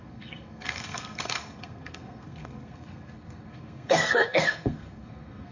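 A woman coughing three or four times in quick succession while eating a spicy fried snack, with a short rustle about half a second in.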